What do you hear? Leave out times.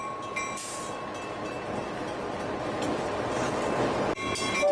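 Diesel locomotive horn sounding the grade-crossing signal, long, long, short, long.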